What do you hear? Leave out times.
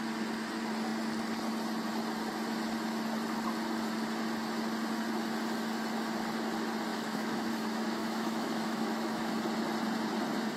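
Kobelco SK220 excavator's diesel engine running steadily while working a screening bucket.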